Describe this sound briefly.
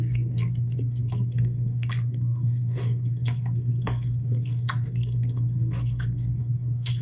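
Close-up chewing of a mouthful of rice and red beans.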